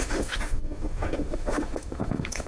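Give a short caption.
Close-miked eating sounds: a soft pink filled roll being pulled apart and bitten into, with chewing and many small wet mouth clicks.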